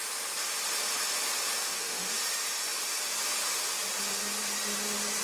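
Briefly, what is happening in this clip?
Fairchild J44 turbojet engine running steadily on a test stand: a loud, even rush of air and exhaust with a high turbine whine.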